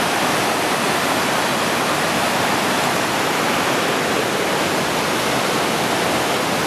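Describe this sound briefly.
Mountain stream rushing steadily over boulders, an even wash of water noise with no breaks.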